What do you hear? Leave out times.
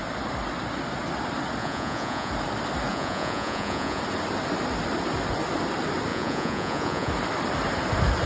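Rushing mountain stream tumbling over rocks, a steady white rush that slowly grows louder.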